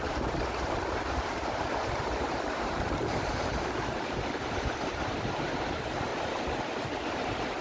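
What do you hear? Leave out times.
Steady rush of falling or flowing water.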